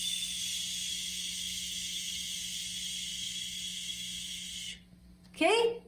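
A woman exhaling in one long, steady 'shh' hiss for about five seconds, fading slightly before it stops. It is a controlled release of breath in a singing breath-support exercise, letting the airflow out evenly.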